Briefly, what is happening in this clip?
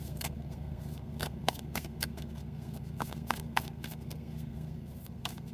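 Tarot cards with a velvety finish being shuffled by hand: many irregular soft clicks and flicks of card on card.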